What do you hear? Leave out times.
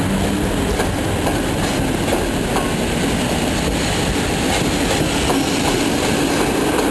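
Passenger train cars rolling past along a platform.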